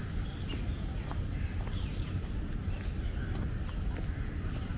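Park ambience: scattered short bird chirps over a steady low rumble, with a faint steady high-pitched tone.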